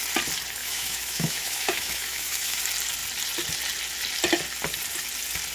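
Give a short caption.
Whole raw shrimp frying in garlic butter in a frying pan.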